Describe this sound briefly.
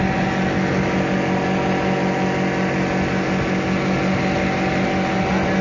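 Powered parachute's engine and propeller, first with rough wind noise.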